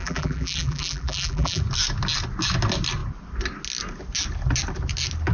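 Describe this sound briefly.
Socket ratchet clicking as the bolts of a new outboard water pump housing are run down and tightened.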